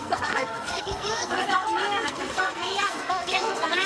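Several young children's voices chattering over one another, high-pitched and overlapping.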